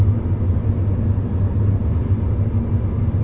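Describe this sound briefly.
Steady low hum and rumble of a battery-electric Cat 320 Z-Line excavator heard from inside its cab as it works, from the electric drive and hydraulic system rather than a diesel engine. It is surprisingly noisy for an electric machine.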